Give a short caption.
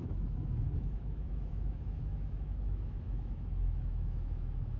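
Road noise inside a moving Subaru's cabin.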